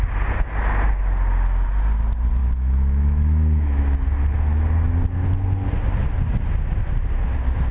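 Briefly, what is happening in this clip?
Audi TT-S turbocharged four-cylinder engine and exhaust under way, with road and wind noise.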